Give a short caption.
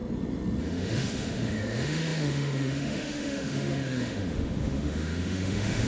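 Honda CRM80 two-stroke motorcycle engine revving up and down as the bike rides over rough ground.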